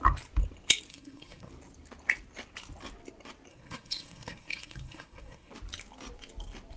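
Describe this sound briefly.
Eating by hand from a steel bowl: fingers squishing rice and curry gravy into handfuls, with wet mouth sounds of chewing and lip smacks in scattered clicks.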